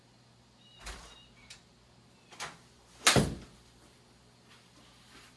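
A few separate knocks and thumps, the loudest about halfway through with a short low ringing after it, and another heavy thump at the very end.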